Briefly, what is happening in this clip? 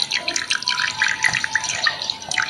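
Blended watermelon juice dripping and trickling through a metal mesh sieve into an aluminium pot, with many small ticks.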